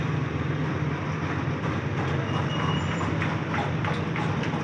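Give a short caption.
Heavy truck's diesel engine running steadily as it slowly tows a multi-axle trailer with a heavy transformer load.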